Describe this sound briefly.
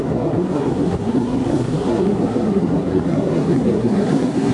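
Steady wind buffeting the microphone, mixed with the wash of choppy river water.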